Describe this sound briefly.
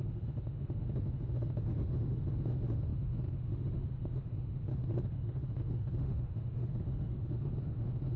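Steady low outdoor rumble picked up by a webcam microphone.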